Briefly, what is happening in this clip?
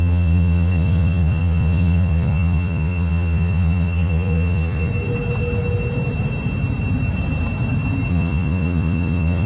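A steady high-pitched whine, one unchanging tone with overtones, over a low background rumble.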